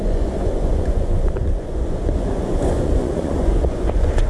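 Wind buffeting the microphone: a loud low rumble that swells and dips without a break.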